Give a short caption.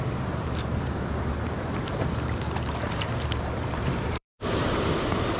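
Steady rush of flowing spring-creek water mixed with wind on the microphone, with a low rumble underneath.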